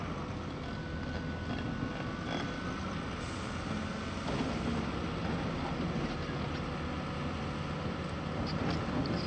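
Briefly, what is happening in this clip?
Diesel engine of a Volvo A25 articulated dump truck running steadily as the loaded hauler drives slowly.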